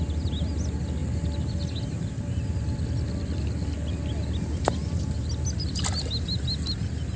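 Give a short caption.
Outdoor ambience.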